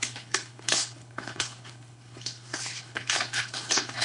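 Sheet of holographic heat-transfer (iron-on) vinyl crinkling and crackling in irregular bursts as it is peeled up off a sticky cutting mat.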